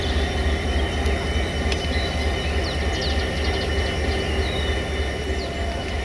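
Steady low drone of a diesel train running, with birds chirping in short high calls over it.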